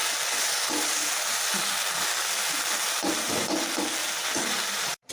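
Okra and potato pieces sizzling in oil in a metal wok, stirred with a metal spatula that scrapes the pan. The sizzle stops abruptly near the end.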